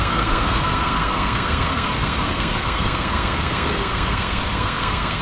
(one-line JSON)
{"title": "Hradní, Ostrava-Slezská Ostrava, Czechia - Proluky - Cesta tam a zase zpátky", "date": "2022-04-11 13:04:00", "description": "zvuková krajina z okolí hradu", "latitude": "49.83", "longitude": "18.30", "altitude": "214", "timezone": "Europe/Prague"}